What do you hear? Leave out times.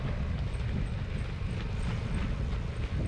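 Steady low rumble of a moving vehicle with wind on the microphone, and faint footfalls of marathon runners on the road.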